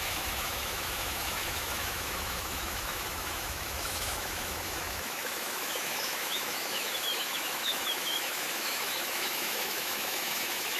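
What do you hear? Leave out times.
Steady rush of running water from a small woodland stream and waterfall.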